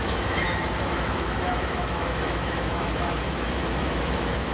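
Norfolk Southern diesel locomotive passing close by with its engine running, followed by a passenger car rolling past on the rails: a steady low drone with train wheel noise.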